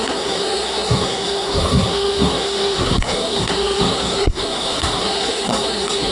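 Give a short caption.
TIG welding arc on a thin metal plate.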